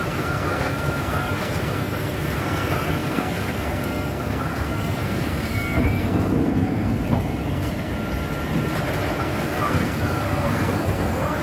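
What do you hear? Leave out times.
Komptech Terminator Xtron waste-wood shredder running under load, its CAT C13 diesel engine droning steadily beneath the crunch of wood being shredded. A thin, wavering high whine runs throughout, with a few brief knocks.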